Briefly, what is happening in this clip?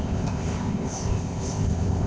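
Scania K310UD double-decker bus running, a steady low engine drone with rumble.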